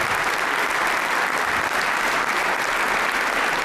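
Audience applauding: steady, even clapping from many hands.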